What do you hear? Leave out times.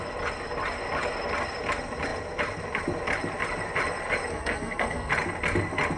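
Steel parts of a torque limiter handled and turned.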